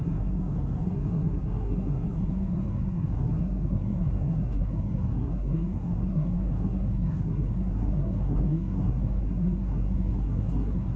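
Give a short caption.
Airliner cabin noise in flight: the steady, even drone of engines and airflow heard inside the passenger cabin.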